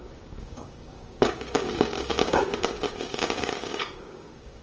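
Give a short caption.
Arc welding on a steel frame.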